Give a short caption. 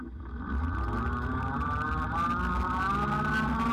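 Rad Power electric bike's hub motor whining over wind rumble on the bike-mounted microphone, the whine falling in pitch as the bike slows.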